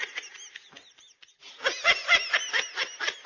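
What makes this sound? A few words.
laughter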